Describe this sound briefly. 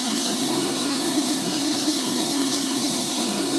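Vacuum cleaner running with a Flowbee haircutting attachment on its hose: a steady electric motor hum with airy suction hiss over it, unchanging throughout.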